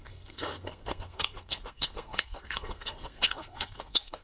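Close-miked chewing of a crisp pan-fried stuffed pastry: a run of sharp, irregular crunching clicks, several a second.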